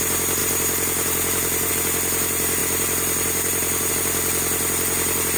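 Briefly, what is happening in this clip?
Rebuilt Doosan D34P four-cylinder diesel engine running steadily on a test stand during its post-rebuild test run.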